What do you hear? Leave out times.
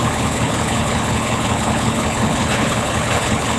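Steady drone of heavy diesel machinery, an excavator and a dump truck running at work, with a few faint knocks scattered through.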